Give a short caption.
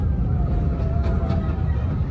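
Amusement park ride train running along its track: a steady low rumble with faint clicks of wheels over the rails and a thin high tone above it.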